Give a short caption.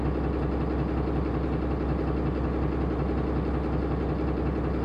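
Mitsubishi Fuso Aero Star (QKG-MP38FK) city bus's six-cylinder diesel engine idling steadily, with an even low hum.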